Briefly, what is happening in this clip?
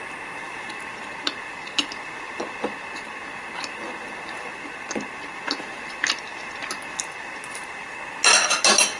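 Light taps and a knock of objects set down on a table.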